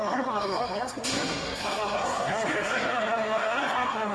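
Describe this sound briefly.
Indoor basketball game: the ball bouncing on the hardwood court, sneaker squeaks and players' and coaches' shouts, all echoing in a large gym.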